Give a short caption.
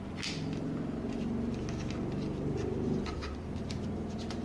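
Plastic clicks and taps from a phone-holder clamp being fitted onto a tripod's quick-release plate and the tripod head's knob being handled.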